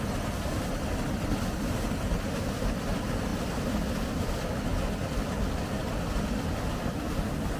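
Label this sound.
running water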